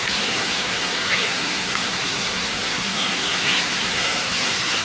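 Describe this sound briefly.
Ducklings peeping: short, high peeps scattered through.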